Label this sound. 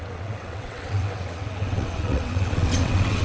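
bus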